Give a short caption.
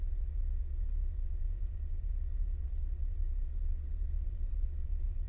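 Steady low electrical hum at mains frequency with faint overtones, unchanging throughout.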